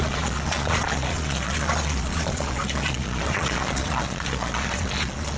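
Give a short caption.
Off-road 4x4's engine running at low speed on a rocky trail, with scattered sharp knocks and clunks.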